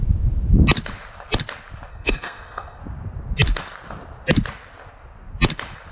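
Eight gunshots at uneven intervals, roughly a second apart, each with a short echoing tail and well short of the loudness of a muzzle blast at the microphone.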